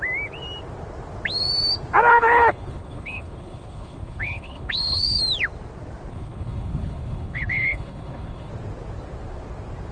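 Sheepdog handler's whistle commands to a working dog: two long high whistles that rise, hold and drop, about one and a half seconds in and again around five seconds in, with short rising chirps scattered between. A brief pitched call sounds about two and a half seconds in.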